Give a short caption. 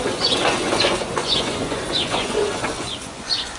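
Small birds chirping faintly.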